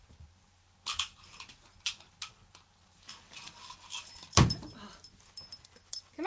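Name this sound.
dog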